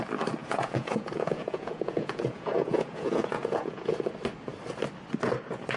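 Clear plastic pouch being handled, crinkling and rustling with many light, irregular clicks and taps.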